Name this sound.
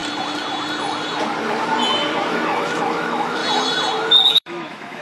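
siren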